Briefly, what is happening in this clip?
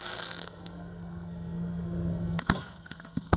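Aerial firework shells bursting with sharp bangs.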